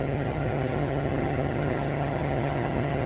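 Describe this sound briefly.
Pacific National diesel-electric freight locomotives running with a steady engine rumble and a high, even whine.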